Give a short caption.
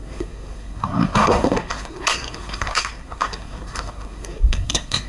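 Hands handling a plastic toy robot car and its cardboard box, with scattered small clicks, taps and rustles as AA batteries are fitted into the car's plastic battery compartment.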